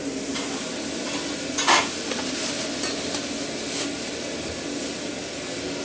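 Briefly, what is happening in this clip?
Food sizzling as it fries in a food truck kitchen.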